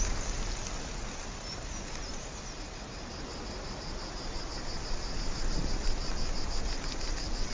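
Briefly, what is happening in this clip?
Small songbirds calling and singing now and then over a steady outdoor hiss that swells and fades.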